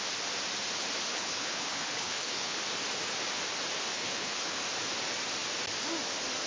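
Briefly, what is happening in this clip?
Steady rush of a tall waterfall falling onto rocks, loud and unchanging.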